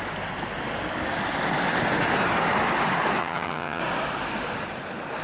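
Sea wave washing up the beach, its rush swelling over a couple of seconds and then fading away.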